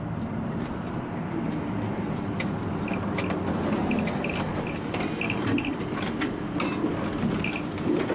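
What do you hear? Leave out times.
Motorhome moving, heard from inside the cab: a steady engine and road hum.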